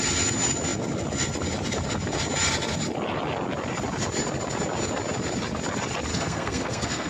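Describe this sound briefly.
Motor yacht underway at speed: a steady engine drone mixed with the rush of the bow wave and spray along the hull, with low buffeting of wind on the microphone.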